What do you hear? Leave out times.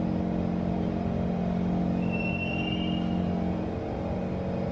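SMRT C151 metro train coming to a stop at a platform.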